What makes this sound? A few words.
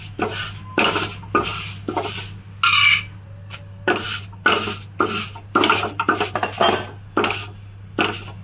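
khakhra press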